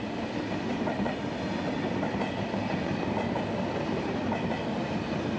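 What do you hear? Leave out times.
TGV high-speed trainset passing at speed.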